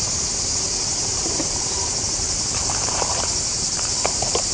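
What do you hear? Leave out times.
A steady, high-pitched chorus of insects that keeps up throughout, with a few faint scattered clicks.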